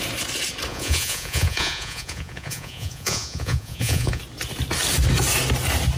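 A sheet of paper being folded and creased by hand on a desk pad: faint rustling and rubbing as fingers press the fold flat, with a couple of short ticks.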